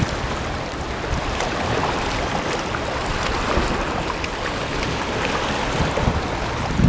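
Shallow sea water washing steadily over a rocky shoreline. About six and a half seconds in, the sound cuts off to silence.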